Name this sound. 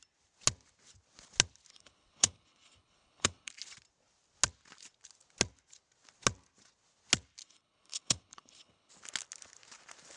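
axe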